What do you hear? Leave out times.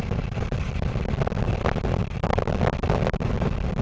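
Double-deck regional express train running away over the station tracks: a steady rumble of wheels on rails, with scattered clicks as the wheels cross rail joints and points.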